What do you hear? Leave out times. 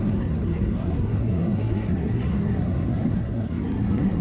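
Airbus A330-200 engine and airflow noise heard inside the passenger cabin: a loud, steady low rumble with a faint steady high tone over it.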